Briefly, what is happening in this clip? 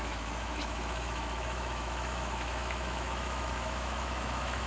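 Caterpillar 950E wheel loader's diesel engine running hard, its revs rising and falling as it works the bucket into a gravel pile, with a high whine that climbs and falls along with the revs.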